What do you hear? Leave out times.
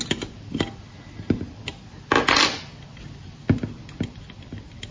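Metal clinks and taps at a workbench.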